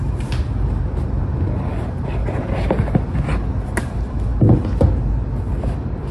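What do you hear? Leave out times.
Paper packaging being unpacked by hand.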